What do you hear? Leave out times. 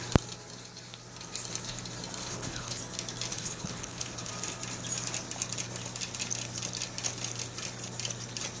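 Rapid metallic ticking from a cage water bottle's metal sipper tube as a kinkajou licks and drinks from it, over a steady low hum.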